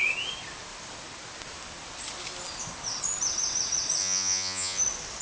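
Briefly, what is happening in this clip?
Birds singing over a steady background hiss.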